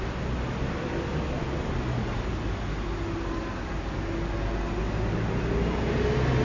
traffic
[XY: smk-h8k -> fr2le]